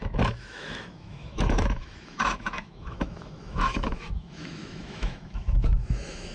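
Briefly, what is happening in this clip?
Wheel nuts on a car's rear wheel being loosened and turned off with a hand tool: irregular metallic knocks, clicks and scrapes.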